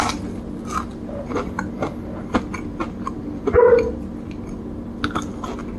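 A person chewing a mouthful of fried, breaded mullet: faint, scattered mouth clicks and soft crunches. A short louder sound comes about three and a half seconds in.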